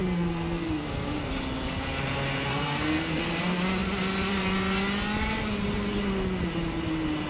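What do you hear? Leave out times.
Onboard sound of a Sirio TT85 100cc two-stroke kart engine racing flat out.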